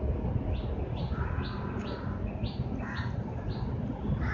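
Birds calling: a string of short, high chirps about every half second, with a few harsher, lower calls in the middle and near the end, over a steady low background rumble.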